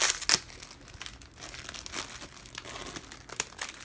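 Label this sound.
plastic bag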